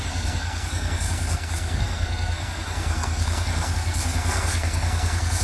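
Honda NC700X motorcycle's parallel-twin engine idling steadily, ready to ride off.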